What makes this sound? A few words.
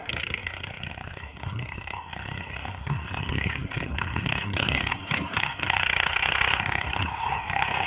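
tractor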